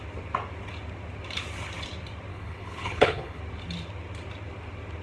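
Plastic clicks and rustling as a folding phone tripod is drawn out of its fabric pouch and handled, with one sharp click about three seconds in. A steady low hum runs underneath.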